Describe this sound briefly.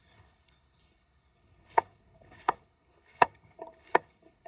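Chef's knife cutting red onion, red bell pepper and leafy greens on a wooden cutting board: sharp single knocks of the blade on the board at uneven intervals.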